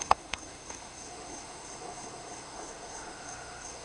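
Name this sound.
cricket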